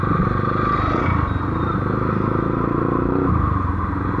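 Motorcycle engine running as the rider moves along the road, its firing pulses steady with small changes in pace about a second in and again near the three-second mark.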